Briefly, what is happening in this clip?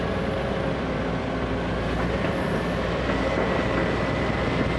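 Heavy diesel machinery running together: a Sumitomo SH210 excavator and a ten-wheel dump truck working as the truck's raised bed tips out soil. A steady engine hum carries a faint high whine that drifts slowly up and down.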